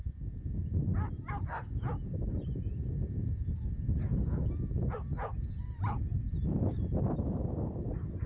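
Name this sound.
dog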